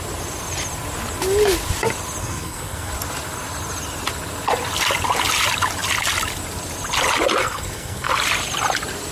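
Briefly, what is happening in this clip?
Hands groping and splashing in shallow muddy water.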